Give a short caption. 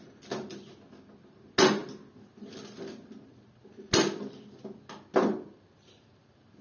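Miniature circuit breakers being snapped onto a steel DIN rail one after another.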